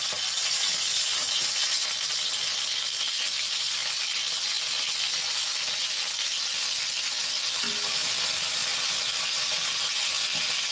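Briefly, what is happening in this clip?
Chicken leg quarter frying in shallow oil.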